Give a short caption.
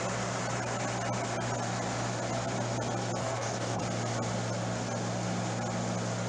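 Massey Ferguson 385 tractor's diesel engine running at a low, idling level.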